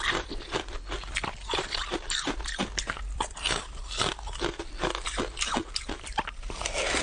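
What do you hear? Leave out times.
Frozen cola ice bitten and crunched between the teeth: a dense, unbroken run of sharp cracks and crunches.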